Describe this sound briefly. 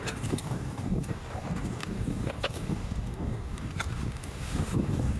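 Wind buffeting the microphone on open water: a heavy, uneven rumble, with short sharp splashes and ticks scattered through it.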